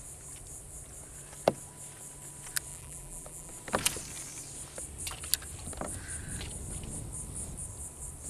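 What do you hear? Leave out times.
Insects calling steadily in the marsh, a high, finely pulsing buzz over a low steady rumble, with a few sharp clicks.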